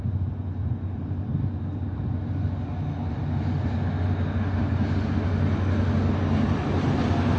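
Utah FrontRunner commuter train approaching on the far track: a steady low engine hum that grows louder as it nears.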